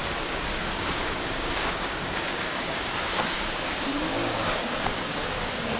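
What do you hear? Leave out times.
Loud rushing surf and churning water, with a faint outboard engine note wavering underneath.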